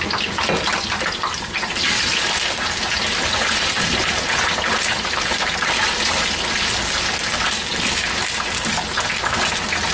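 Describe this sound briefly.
Fresh wax and green beans sizzling as they hit hot canola oil in a wok, with the clatter and scrape of a spatula stirring them.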